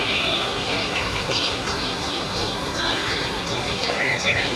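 Songbirds chirping and singing, with many short, quick high notes scattered irregularly, over a steady low background noise of the town.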